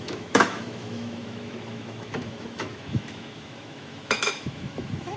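Sharp metallic clinks and knocks of steel tools and workpiece being handled at a metal lathe. The loudest comes about half a second in and a pair comes about four seconds in, over a steady low hum.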